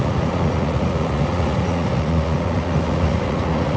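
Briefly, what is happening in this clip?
New Holland TX36 combine harvester running steadily under load while cutting and threshing wheat. Its engine and threshing machinery make a constant, dense mechanical drone with a few faint steady whines through it.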